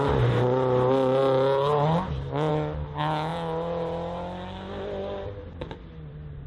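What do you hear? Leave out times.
Race car engine being driven hard through a slalom: it accelerates and lifts off about half a dozen times, its pitch climbing with each surge and dropping at each lift or gear change.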